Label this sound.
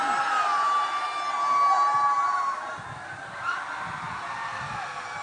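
man's wail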